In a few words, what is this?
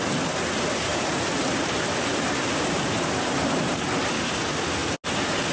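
rain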